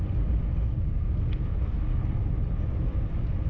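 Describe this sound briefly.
Steady wind rush on the microphone with the rolling noise of a bicycle riding along a paved path, strongest in the lows.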